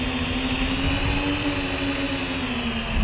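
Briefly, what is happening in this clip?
MJX Bugs 3 quadcopter's four brushless motors and propellers running with a high whine, the pitch rising and falling a little with the throttle, recorded from the drone itself.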